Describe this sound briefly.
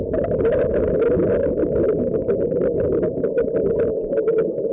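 Underwater sound of a scuba diver's regulator.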